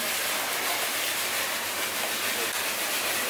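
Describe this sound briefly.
Butcher's knife slicing meat on a wooden chopping block over a steady background hiss.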